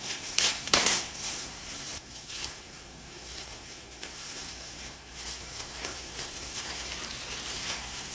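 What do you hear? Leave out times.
Paper masking and plastic masking film being peeled off a freshly painted van and crumpled: continuous crinkling and rustling, with a few sharper crackles.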